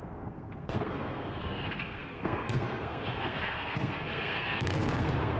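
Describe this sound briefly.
Daytime fireworks: aerial shells bursting overhead in loud bangs over a continuous rumble of further bursts.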